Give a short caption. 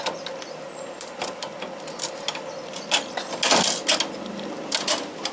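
Scattered light metallic clicks and clinks of a ratchet wrench and steel bolt hardware as a heim-jointed tie rod is bolted to the steering knuckle.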